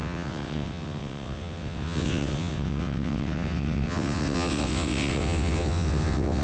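Loader rickshaw's small engine running as it pulls away and drives down the road, heard from its open cargo bed, with road noise.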